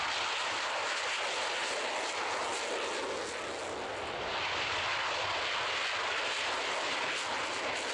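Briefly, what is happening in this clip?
Two-seat Dassault Mirage 2000 jet taking off and climbing away in afterburner: loud, steady jet engine noise.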